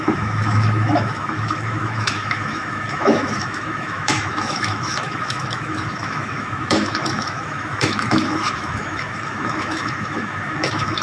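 Metal ladle stirring a pot of tom yam soup full of vegetables and fish balls: liquid sloshing, with a few sharp clinks of the ladle against the stainless steel pot.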